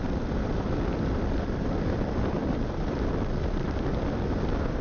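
Wind buffeting the microphone over the steady rush of a Yamaha MT-15 motorcycle cruising at highway speed. It is a loud, even, low noise in which no distinct engine note stands out.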